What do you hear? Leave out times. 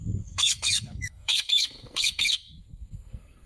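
Indian ringneck parakeets giving loud, shrill screeching calls, each a quick string of short notes.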